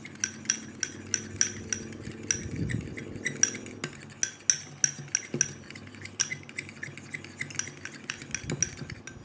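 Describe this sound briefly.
Metal fork clinking rapidly against a ceramic bowl, whisking dalgona coffee by hand in place of a mixer.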